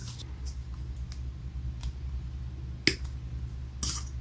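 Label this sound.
sanding, side cutters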